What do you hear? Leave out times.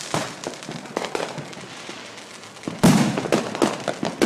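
Fireworks going off: sharp bangs at uneven intervals, some in quick succession, with crackle trailing after the bigger bursts.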